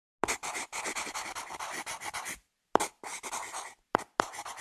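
Pencil scratching on paper as it writes: several bursts of rapid strokes with short pauses between them, each opening with a sharp tap.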